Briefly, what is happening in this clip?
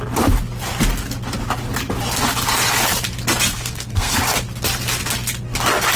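Foil trading-card pack wrappers being torn open and crinkled, with rustling of packs and cards handled, and a few sharp knocks. A low steady hum runs underneath.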